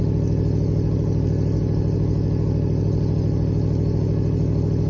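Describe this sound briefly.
Rolls-Royce B81 straight-eight petrol engine of an FV432 Mk1 running steadily, heard at its exhaust pipe, after a tune-up that replaced a bent cylinder-2 pushrod and reset the tappet clearances.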